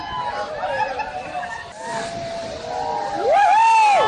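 A crowd shouting and whooping in many overlapping high calls, with one loud rising-and-falling whoop near the end, over a steady rush of water pouring through the dam's crest gates.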